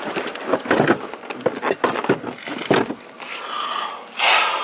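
Sharp knocks and clicks about once a second, with lighter clatter between, as a bucket seat is worked into place on its mounting rails in a car, then a brief rushing noise near the end.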